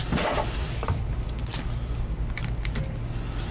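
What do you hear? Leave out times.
Foil wrappers of Bowman baseball card packs crinkling as packs are handled and torn open, with irregular clicks and rustles from cards and the box, over a faint steady low hum.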